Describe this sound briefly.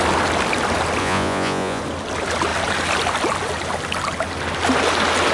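Ocean waves washing in and drawing back.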